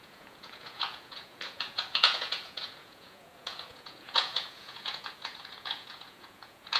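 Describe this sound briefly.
Layers of a plastic Rubik's cube being turned by hand: quick runs of clicking and clacking, in clusters with short pauses between them.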